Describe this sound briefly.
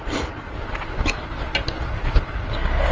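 Close-miked eating of soupy curry instant noodles: chewing and mouth clicks, with wooden utensils tapping the bowl and each other.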